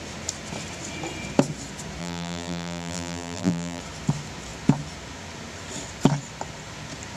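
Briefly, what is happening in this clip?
Irregular clicks and knocks of metal and plastic as a dismantled electric fan motor, with its housing, shaft and capacitor wires, is handled and worked on, over a steady low background noise.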